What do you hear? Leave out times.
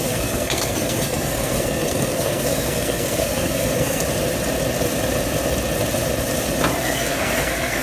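Chicken, diced vegetables and egg sizzling in a nonstick frying pan as they are stirred and scraped with a plastic spatula, with a few sharp taps of the spatula on the pan.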